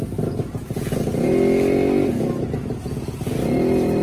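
Motorcycle engine running close by, revving up twice: its pitch rises and holds about one and a half seconds in, drops back, then rises again near the end.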